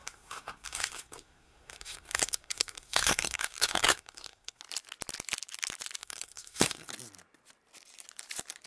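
Foil wrapper of a Yu-Gi-Oh! booster pack being torn open and crinkled: an irregular run of crackling rips, loudest about three to four seconds in, with a sharp crack near seven seconds.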